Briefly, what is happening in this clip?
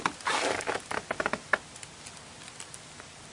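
A thin balloon envelope crinkling and rustling as it is handled.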